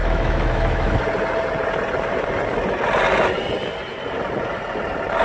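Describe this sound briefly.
1999 Peterbilt 378's Cummins N14 Plus inline-six diesel idling.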